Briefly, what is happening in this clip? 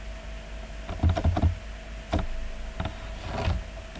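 Computer keyboard keys tapped at irregular intervals while code is edited, over a faint steady hum.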